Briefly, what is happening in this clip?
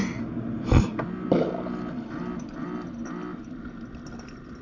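Keurig single-serve coffee maker running a vinegar descaling brew: its pump hums.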